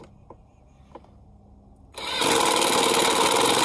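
Cordless Ryobi impact driver hammering a mounting bolt tight from beneath a toolbox, its nut held by a wrench inside. A few faint clicks come first; the loud, rapid hammering starts about halfway through.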